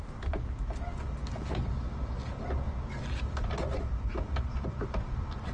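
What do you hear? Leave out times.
Scattered clicks and knocks of car parts and hand tools being handled during reassembly, over a steady low hum.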